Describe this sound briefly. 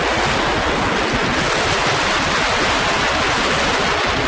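Monster truck engines racing in a stadium, mixed with the crowd, heard from the stands as a dense rushing roar that swells and eases several times.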